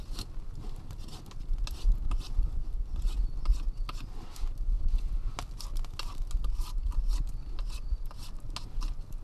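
Wood fire crackling, with frequent irregular sharp pops and snaps over a steady low rumble.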